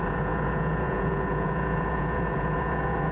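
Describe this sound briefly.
Can-crushing press machine running with a steady motor hum and a few fixed tones.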